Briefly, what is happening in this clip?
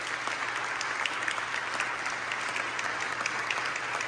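Audience applauding steadily.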